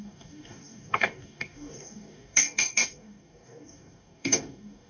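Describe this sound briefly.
Scattered clinks, taps and rustles of a drink being made in a glass mug, a wooden stirrer working in the dark liquid.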